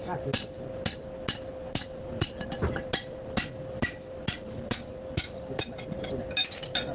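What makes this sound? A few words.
hammer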